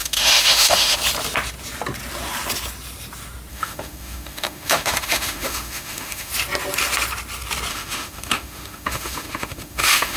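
Paper and card rustling and sliding against each other as they are handled, with a few sharp light clicks in between.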